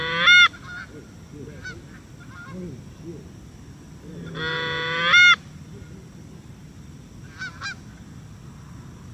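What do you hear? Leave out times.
Goose honks.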